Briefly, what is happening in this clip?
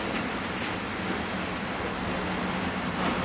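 EF64 electric locomotive rolling slowly over jointed track.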